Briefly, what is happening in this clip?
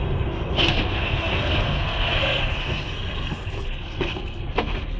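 Road and engine noise of a moving car heard from inside the cabin: a steady low rumble of tyres on a slushy winter road.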